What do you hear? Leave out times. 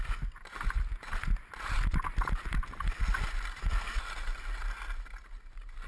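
Skis hissing and scraping over packed snow, heard through a helmet-mounted GoPro.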